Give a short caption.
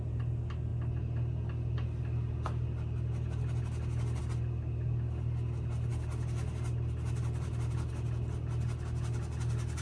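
A small paintbrush working oil paint onto a stretched canvas in quick, short scratchy strokes.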